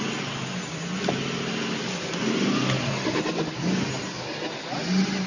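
Off-road pickup truck engine revving hard in repeated surges, rising and falling, as it claws up a steep dirt bank.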